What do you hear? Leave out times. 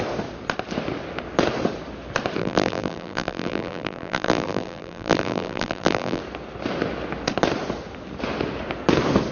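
Asgard SU 05-76 firework cake firing shot after shot.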